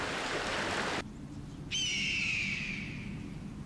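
Breath blown hard into a smouldering tinder bundle, a steady rushing hiss that cuts off about a second in. Then a single loud, descending bird cry fades out over about a second and a half.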